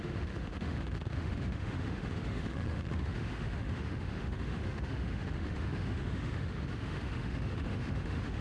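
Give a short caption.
Kawasaki Z1000's inline-four engine pulling under hard throttle at speed, largely buried under heavy wind buffeting on the helmet-mounted microphone.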